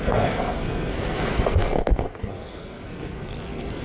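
Wind buffeting the camera microphone over the hiss of a shallow river, with two sharp knocks about two seconds in; after the knocks the rumble drops away, leaving a quieter steady water hiss.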